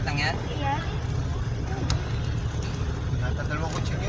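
Steady low engine and road rumble inside a moving passenger van's cabin, with faint passenger chatter in the first second and again near the end.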